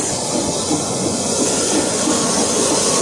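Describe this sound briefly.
Small narrow-gauge steam locomotive running past at low speed: steam hissing, with the clatter of its wheels over the rails.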